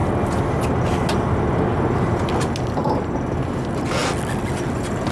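Steady rumbling background noise on a boat on the river, with a few light clicks and a brief bit of voice about two and a half seconds in.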